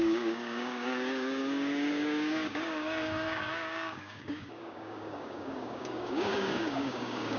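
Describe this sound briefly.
Rally cars driven hard one after another.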